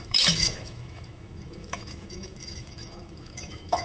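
A few metallic clinks and scrapes on a stainless-steel pot as soft cooked mash is handled in it: a louder rattle about half a second in, then single light taps near two seconds and near the end.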